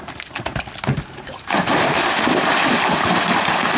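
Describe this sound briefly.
Horse's hooves drumming on turf at a canter.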